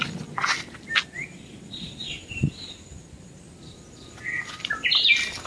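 Footsteps on a dirt footpath with a few short bird chirps; the loudest run of chirps comes about four and a half seconds in.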